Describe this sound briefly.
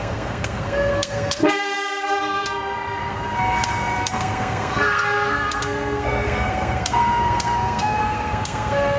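GE CC 203 diesel-electric locomotive arriving slowly with its train, its engine rumble growing louder as it nears.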